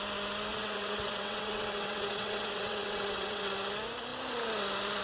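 A small motor running with a steady hum, its pitch rising briefly and falling back about four seconds in.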